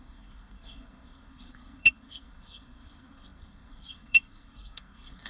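Small birds chirping steadily in short, quick, downward-sliding notes, over a faint low hum. Two short, sharp beeps about two seconds apart stand out as the loudest sounds.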